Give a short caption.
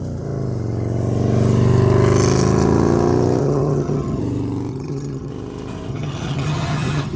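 Street noise with a motor vehicle passing.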